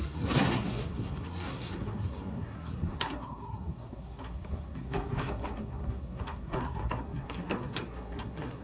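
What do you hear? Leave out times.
Kobelco hydraulic excavator's diesel engine running under load, with the steel bucket scraping and clanking against broken concrete slabs and rebar as it digs.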